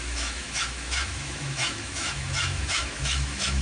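A lime being rubbed on a flat metal hand grater to take off its zest: a steady run of rasping strokes, about three a second.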